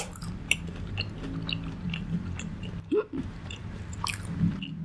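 Close-miked biting into a piece of crispy glazed fried pork (yangnyeom gangjeong), a loud crunch at the start, then crunchy chewing with many small crackles.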